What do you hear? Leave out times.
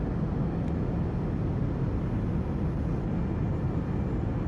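Steady cabin noise of a Boeing 787-9 Dreamliner in flight, heard from a window seat: an even, low-pitched rumble of engines and airflow at a constant level.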